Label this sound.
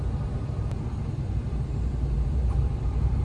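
car engine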